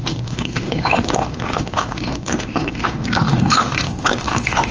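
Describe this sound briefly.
Close-miked chewing of soft steamed dumplings, a dense run of small mouth clicks and smacks.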